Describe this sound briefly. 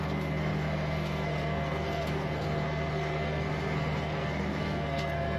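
Kubota compact diesel tractor running steadily under load, driving a rotary brush cutter, with scattered snapping and cracking as brush and sticks are cut and crushed under the deck.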